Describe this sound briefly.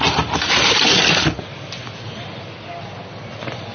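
Cats playing at a cardboard box on a tiled floor: short rustling and scraping noises.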